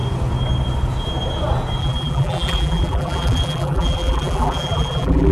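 Petrol pump dispensing fuel, a steady high whine over a rumble of traffic; about five seconds in it cuts to a louder motorcycle engine.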